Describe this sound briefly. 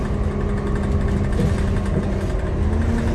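Volvo B7TL double-decker bus heard from inside on the move: the engine's hoover-like whine over a heavy low rumble. The pitch steps down and climbs back up several times as the bus changes gear and pulls on.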